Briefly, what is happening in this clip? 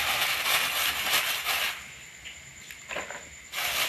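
Vegetable stems being cut by hand: scissors snipping long green stems into a plastic basin and a knife chopping on a plastic cutting board, heard as a scattered string of short snips and clicks.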